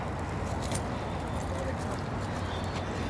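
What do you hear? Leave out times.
Street background: a steady low hum with faint voices in the distance.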